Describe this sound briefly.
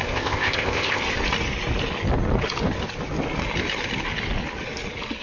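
Mountain bike ridden down a rough singletrack, clattering and rattling over stones and roots, with wind rumbling on the microphone.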